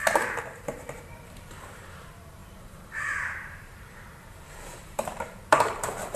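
A crow cawing a few times, hoarse calls a couple of seconds apart. Sharp clicks and knocks from handling kitchenware come between them, the loudest knock about five and a half seconds in.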